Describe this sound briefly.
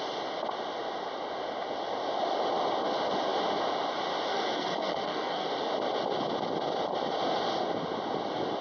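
Sea surf breaking on a pebble beach: a steady wash of noise that swells and fades as each wave breaks and runs up the shore, with a few sharp clicks now and then.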